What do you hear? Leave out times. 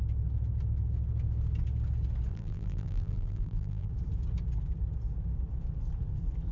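Cadillac DeVille's Northstar V8 through a Thrush exhaust with the resonator deleted, heard from inside the cabin: a deep, steady exhaust rumble.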